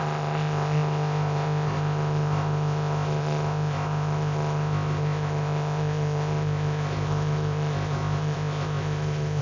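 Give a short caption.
Outboard motor of an inflatable boat running under way, loud and close.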